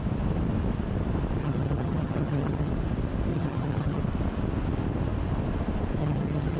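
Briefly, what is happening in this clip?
Wind buffeting the microphone, a steady low rumble.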